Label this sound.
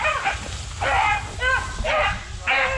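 beagle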